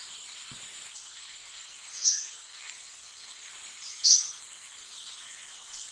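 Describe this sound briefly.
Forest ambience.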